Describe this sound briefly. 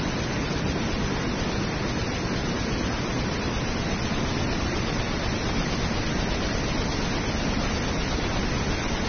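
Tsudakoma weaving loom running at speed: a loud, steady, hiss-like machine din with no separate beats standing out.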